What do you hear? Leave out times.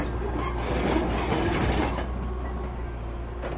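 Excavator diesel engine running steadily under load while its hydraulic rock breaker works against rock.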